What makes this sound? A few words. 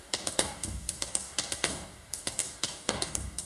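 taps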